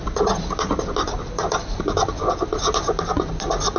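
A pen writing on paper: quick, irregular scratching strokes and small taps as a line of words is written out by hand.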